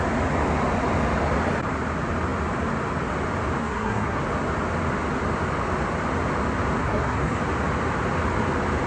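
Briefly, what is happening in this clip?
Steady cabin noise of an Airbus A321 airliner in flight: an even, loud rushing roar from the engines and air streaming past the fuselage.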